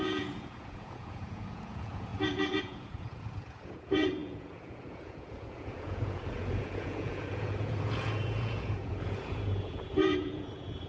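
Car horn honking about five times in short toots, the last one held for over a second, over the steady noise of a car driving, heard from inside the car.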